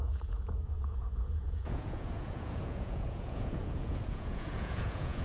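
Heavy wind noise buffeting the microphone of a rig-mounted camera, with water splashing. About one and a half seconds in it switches abruptly to steady wind and surf breaking and washing up a pebble beach.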